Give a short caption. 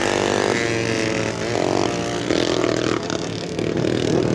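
Several flat-track racing motorcycles running around a dirt oval, their engines revving up and down and overlapping as they go through the turns and pass by.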